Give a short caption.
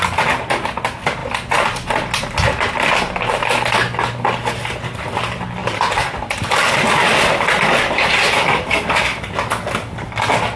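Irregular plastic clicks, taps and rattling as toy Nerf blasters are handled and reloaded with foam darts.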